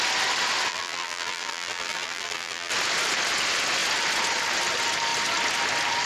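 Large arena audience applauding, slowly dying down.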